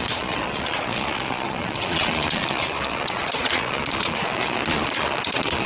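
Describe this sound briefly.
Heavy rain: a steady hiss with frequent irregular sharp ticks of drops striking close by.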